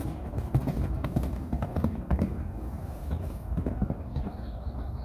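Pony's hoofbeats on a sand arena, a run of irregular muffled strikes over a steady low rumble.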